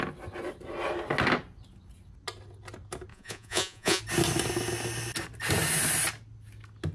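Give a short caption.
Cordless impact driver running in short bursts, backing out the screws that hold an old rear speaker in its housing.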